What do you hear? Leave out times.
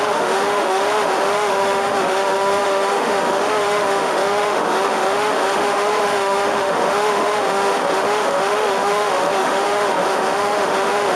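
Parrot Disco fixed-wing drone's electric motor and pusher propeller whining steadily in flight, the pitch wavering slightly up and down, over a steady rush of wind.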